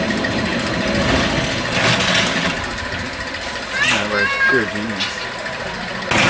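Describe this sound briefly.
Steel roller coaster train rolling along its track close by, a rumbling clatter that fades away.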